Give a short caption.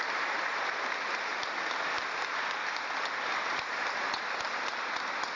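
Congregation applauding steadily in a cathedral, many hands clapping together.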